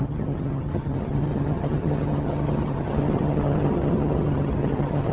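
Motorcycle riding at speed: a steady rush of wind buffeting the microphone, with road and engine noise underneath.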